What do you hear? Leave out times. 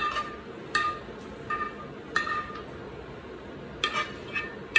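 Metal spoon clinking against a frying pan as sauce is spooned out: several short, ringing clinks spaced irregularly.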